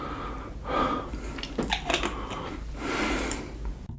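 A man breathing out heavily about three times close to the microphone after gulping water, with a few wet mouth clicks between the breaths.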